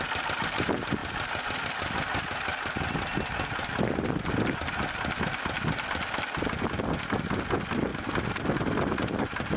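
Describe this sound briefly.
Homemade single stationary engine, cast to the pattern of a 2 hp Ronaldson and Tippett N type, running steadily under the load of a washing-machine-motor alternator that is lighting a bank of bulbs.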